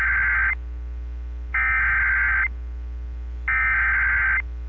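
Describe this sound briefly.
Emergency Alert System signal.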